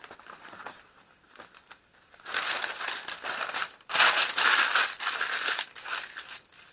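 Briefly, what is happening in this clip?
Newspaper being crumpled and twisted into rolls by hand.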